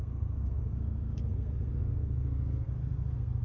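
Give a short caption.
Car engine idling steadily close to a camera mounted on the rear bike rack, a loud low rumble.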